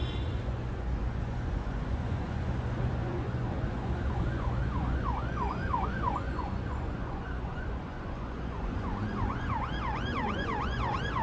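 Street traffic ambience, a steady low rumble, with an emergency vehicle siren yelping in fast rising-and-falling sweeps, about three a second, in two spells; everything cuts off abruptly near the end.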